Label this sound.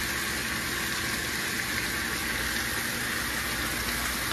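frying food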